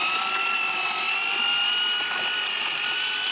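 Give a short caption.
Electric drill with a paddle mixer whisking render powder into water in a plastic bucket.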